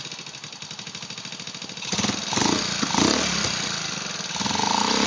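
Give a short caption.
Honda Supra motorcycle's single-cylinder four-stroke engine running rough, with a harsh, 'pecah' (cracked-sounding) ticking knock.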